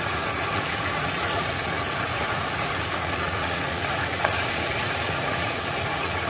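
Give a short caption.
Chicken frying in a pan with a steady sizzle.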